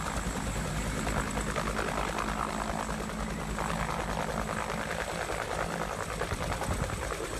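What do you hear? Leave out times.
Bell 214B helicopter, a turbine-powered machine with a two-blade main rotor, lifting off and climbing away overhead. Its rotor beats loudly and rapidly throughout, over a steady high whine.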